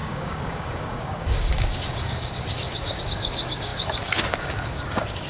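A high, rapid chirping trill from a small wild animal, lasting about three seconds, over a steady low rumble. A few sharp clicks come near the end of the trill.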